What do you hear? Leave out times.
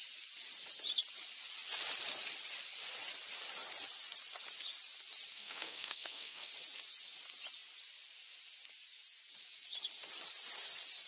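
Outdoor ambience: a steady high-pitched hiss.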